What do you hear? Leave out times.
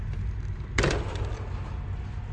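Clicks and light knocks of a clamp meter's test leads and clips being handled against the electrical panel of an AC condenser unit while hooking up to test its run capacitor.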